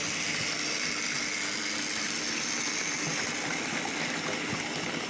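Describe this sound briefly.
Vintage Märklin model trains running on the layout.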